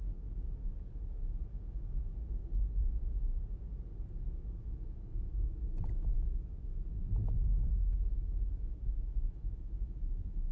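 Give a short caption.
Steady low rumble of a car driving along city streets: road and engine noise with some buffeting.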